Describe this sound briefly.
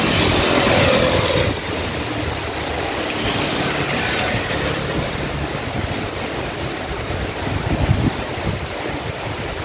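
Heavy rain falling steadily, with vehicles passing on the flooded road, their tyres swishing through water.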